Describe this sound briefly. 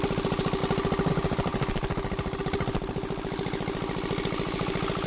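Small single-cylinder diesel engine driving an irrigation water pump, firing after hand-cranking.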